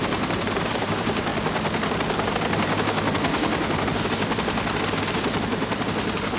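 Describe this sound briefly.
Helicopter rotor blades chopping rapidly and steadily as the helicopter flies, with a steady low engine hum beneath.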